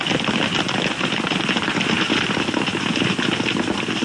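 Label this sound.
horse hooves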